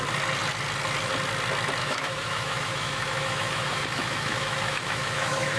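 Supercharged 2019 Ford Mustang GT's 5.0 L V8 idling steadily, heard close up in the open engine bay. It idles evenly despite a P0300 random multiple-cylinder misfire code.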